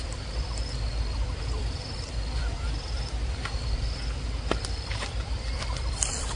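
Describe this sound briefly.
Rural outdoor ambience: an insect, cricket-like, chirping in a high, evenly repeated pulse over a steady low rumble, with a few faint light footfalls.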